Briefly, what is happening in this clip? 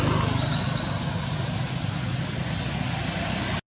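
Steady low rumble of motor traffic, with short high bird chirps repeating throughout.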